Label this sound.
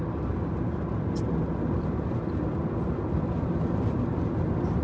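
car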